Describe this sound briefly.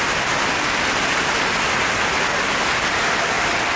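Sustained applause, with the children of the choir clapping.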